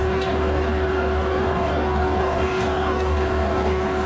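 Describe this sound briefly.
Engine of a heavy lifting machine with forks and a boom running steadily, with a steady whine over its low rumble.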